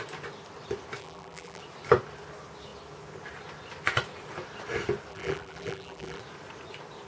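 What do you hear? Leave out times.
Chip-carving knife cutting into wood: scattered soft scratches and small clicks as the blade slices and chips come free.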